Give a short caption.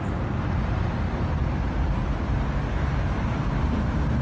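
Steady low rumble of town traffic.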